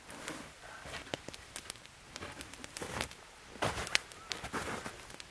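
Wood campfire crackling, with scattered sharp pops at irregular intervals.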